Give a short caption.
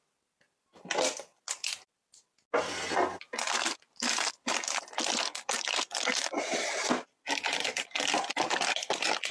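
Plastic wrappers crinkling and rustling in irregular bursts as packaged snacks are handled and stacked, with short dead-silent gaps between bursts.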